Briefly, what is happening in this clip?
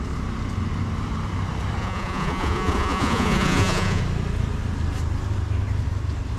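Street traffic.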